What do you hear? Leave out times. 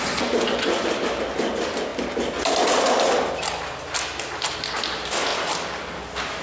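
Footsteps of several people running and stepping on a hard floor and a metal staircase.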